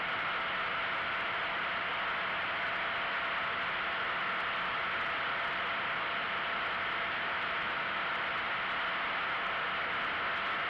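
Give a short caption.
Steady, loud rush of tyre and wind noise from a Toyota GT86 driving at speed, picked up by a camera mounted low on the outside of the car, close to the road surface.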